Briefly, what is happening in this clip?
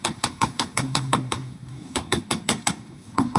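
Hand hammer striking a red-hot bar on an anvil.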